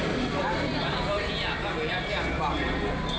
Men and women are quarrel, Traditional temple
Wanhua District, 貴陽街二段199號